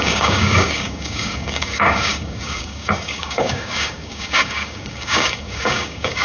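Soot being scraped and swept out of the Trevithick steam locomotive's metal smokebox by hand, with scattered scrapes and short knocks of the tool against the metal. The sharpest knock comes about one and a half seconds in.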